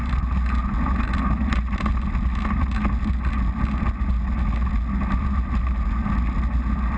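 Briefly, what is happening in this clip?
Mountain bike ridden over a snowy, icy trail.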